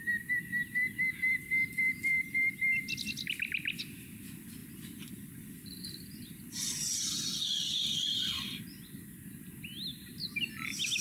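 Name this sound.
bird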